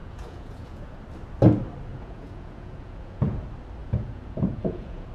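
Knocks and clunks of a large tractor wheel being rocked and pushed into place on its front hub: one loud knock about one and a half seconds in, then several lighter ones later on.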